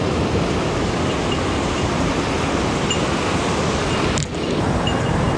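Mountain stream rushing over rocks and small cascades: a steady, loud wash of water. It dips briefly about four seconds in, then carries on.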